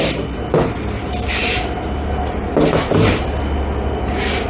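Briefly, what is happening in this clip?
Steel wire rack clanking and rattling as its tier pieces are lifted out and the frame is folded flat: irregular metal knocks and clatters, with several sharper bangs spread through.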